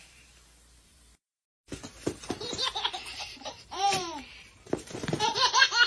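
A baby laughing hard in a string of high, gliding bursts of belly laughter. It starts after a short silence about one and a half seconds in and grows loudest near the end.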